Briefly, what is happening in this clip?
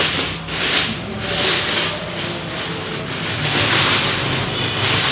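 Plastic courier mailer bag crinkling and rustling as it is handled, in irregular bursts with a few sharper crackles.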